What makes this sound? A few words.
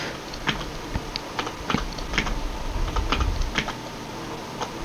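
keyboard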